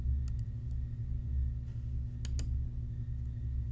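Computer mouse clicks over a low steady hum: a faint click about half a second in, then two sharp clicks close together about two and a half seconds in.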